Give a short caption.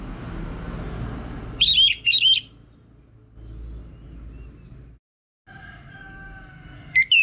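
Orange-headed thrush singing in three short bursts of rapid, varied whistled phrases. A rushing noise rises and fades between the first two bursts.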